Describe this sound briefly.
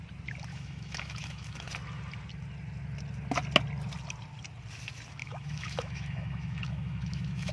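Hands and feet sloshing and splashing in shallow muddy water.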